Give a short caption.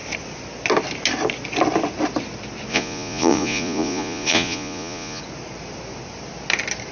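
Plastic push clips on a Toyota Prius headlight trim panel being pried out with a clip-removal tool: a scattered run of plastic clicks and small knocks at irregular intervals.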